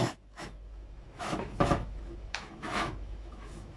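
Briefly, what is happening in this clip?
Freshly baked muffins twisted by hand in their metal muffin-tin cups to loosen them so they don't stick: a series of short, faint rubbing scrapes, about nine in all.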